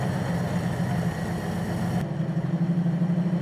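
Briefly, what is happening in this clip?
Engine of a small switcher locomotive running steadily, a constant low hum.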